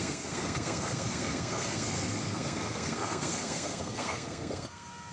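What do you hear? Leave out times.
A diesel-hauled freight train of Pertamina tank wagons rolling past very close, a loud continuous rumble with wheels clattering over the rail joints.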